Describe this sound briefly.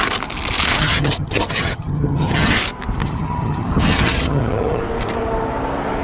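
Handling noise of a hand-held camera.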